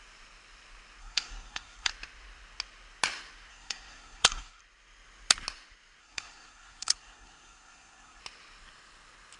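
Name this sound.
stream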